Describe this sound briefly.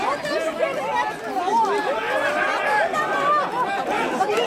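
A large crowd of mikoshi bearers shouting a rhythmic carrying chant in unison while shouldering a portable shrine, many voices on a quick, steady beat.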